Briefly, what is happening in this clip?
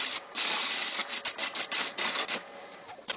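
Bowl gouge cutting into a spinning fruitwood bowl on a lathe, hollowing out the centre mass.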